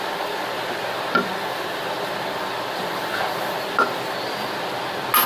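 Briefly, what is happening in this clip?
Wooden rolling pin rolling potato dough on a wooden board: a few light, scattered knocks and taps over a steady faint hiss.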